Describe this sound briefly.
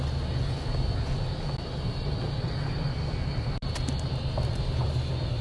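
Car running, heard from inside the cabin.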